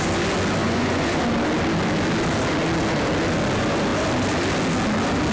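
A pack of Super GT race cars driving past, many engines running at once in a loud, unbroken mass of sound.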